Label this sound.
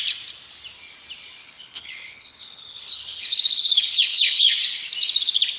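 bird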